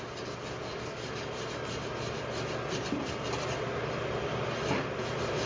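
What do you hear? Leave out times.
MIG welding.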